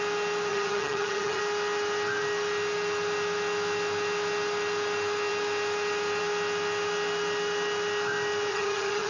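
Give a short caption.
CNC router spindle running with a steady high whine over the steady rush of the cyclone-vacuum dust extraction.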